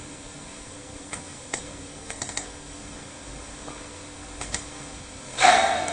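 Scattered light clicks of a computer mouse and keyboard, a few in quick succession about two seconds in, over a faint steady hum. Near the end comes a short, louder rush of breathy noise.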